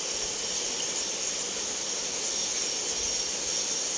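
Chicken pieces and sliced onions frying in butter in a pan, a steady sizzle.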